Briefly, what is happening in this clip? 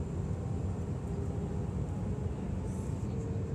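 Steady cabin roar of an Airbus A319 in flight, engine and airflow noise heard from a seat over the wing, with faint humming tones running through it.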